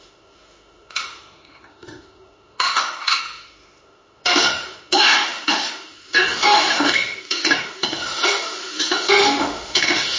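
Metal slotted spoon stirring chopped onions and peppers in a stainless-steel pot, scraping and clinking against the metal. A few separate knocks come first, then steady stirring from about three and a half seconds in, stopping about a second before the end.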